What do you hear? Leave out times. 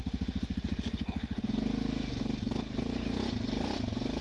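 ATV (quad) engine running under load while being driven through a muddy, water-filled ditch, the revs rising and falling, with mud and water splashing around the machine.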